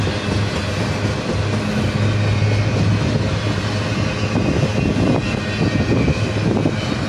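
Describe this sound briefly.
Double-stack container well cars of a freight train rolling past close by: a steady, loud rumble of steel wheels on rail, with scattered clanks as trucks and couplers pass.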